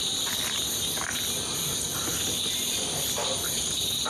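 Steady chorus of chirping insects, with a few faint short clicks.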